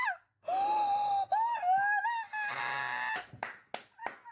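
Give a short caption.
A young woman squealing and shrieking with excitement: long, very high-pitched wordless cries that glide up and down.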